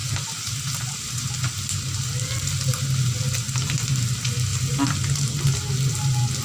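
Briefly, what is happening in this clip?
Dried anchovies and green chilies sizzling in oil in a wok.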